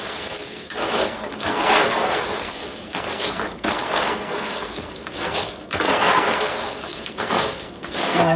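A wooden spoon stirring dry snack mix of Crispix cereal, pretzels, popcorn and peanuts in a large plastic bowl: an uneven rustling, crunching rattle as the pieces are tossed and coated with a butter-syrup glaze. A woman's voice starts near the end.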